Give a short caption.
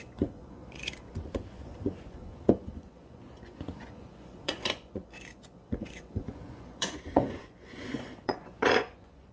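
Knife cutting potatoes, with chunks dropping into a metal pot in scattered clicks and knocks.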